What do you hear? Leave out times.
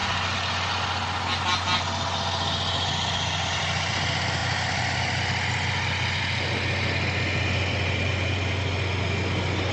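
Heavy diesel engines of a Massey Ferguson 6485 tractor and a DAF XF semi-truck running hard together, with a steady low drone, as the tractor tows the truck out of deep mud.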